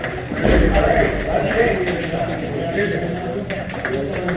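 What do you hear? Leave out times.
Table tennis balls ticking off paddles and tables in quick irregular clicks across a large hall, over the indistinct chatter of players.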